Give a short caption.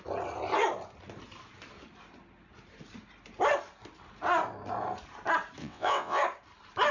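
Saint Bernard barking and growling in rough play with a golden retriever.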